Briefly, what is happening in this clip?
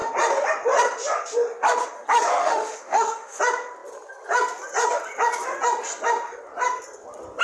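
Several dogs barking over one another in a continuous din of short, overlapping barks.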